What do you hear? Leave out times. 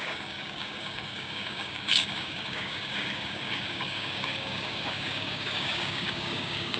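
Hyundai hatchback driving slowly across bare dirt toward the microphone, its engine and tyres running steadily and growing slightly louder as it nears.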